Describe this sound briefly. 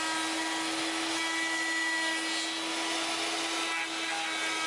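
Router mounted upside down under a router table, running at a steady high-pitched whine while a wooden strip is fed past its two-knife cutter, the wood being cut with a rasping noise.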